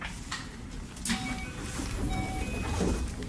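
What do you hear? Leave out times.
Interior noise of a Keio 8000 series commuter train car.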